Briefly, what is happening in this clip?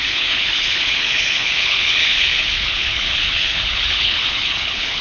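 NSWGR 59 class steam locomotive 5917 hissing steam steadily, slowly growing louder.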